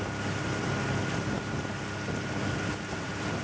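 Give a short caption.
Boat outboard motor running steadily, with wind buffeting the microphone; the motor gets a little louder late on.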